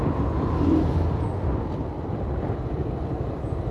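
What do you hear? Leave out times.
Vento Lithium 190cc single-cylinder motorcycle running at road speed, with wind buffeting the microphone.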